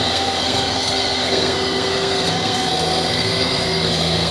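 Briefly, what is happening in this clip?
Tractor running at a steady engine speed while pulling a tedder through grass, a constant drone with a few fixed pitched tones and no change in revs.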